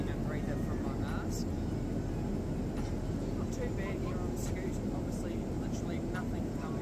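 Steady low roar of cabin noise inside a Boeing 787 airliner, the even rush of engines and air, with people's voices faintly talking under it.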